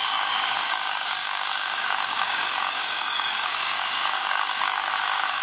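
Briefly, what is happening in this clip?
Skilsaw circular saw on a wheeled joint-cutting cart cutting out a concrete floor joint, with its dust-extraction vacuum running; a steady whine whose pitch dips and rises as the blade loads up in the cut.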